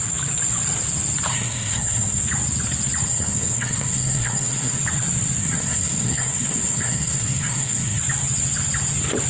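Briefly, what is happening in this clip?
An evening chorus of insects: a steady, high-pitched drone.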